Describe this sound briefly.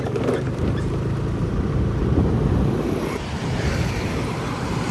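Motorbike ride.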